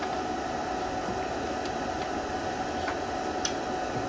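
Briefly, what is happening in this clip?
Steady machine hum and hiss with a constant mid-pitched tone, fan-like, with a few faint ticks over it.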